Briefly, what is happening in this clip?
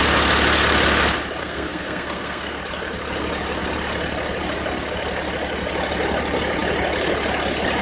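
Engine of a hydraulic boat-trailer rig idling steadily.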